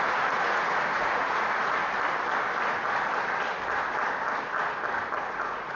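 Audience applauding, a dense patter of clapping hands that gradually thins and fades toward the end, with individual claps standing out in the later part.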